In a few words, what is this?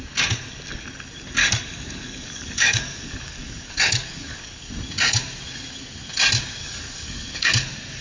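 pile driver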